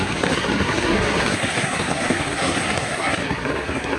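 A boat under way, with wind buffeting the microphone over the rush and crackle of water along the hull.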